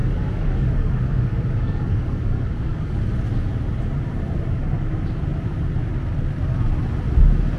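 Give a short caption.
City street traffic.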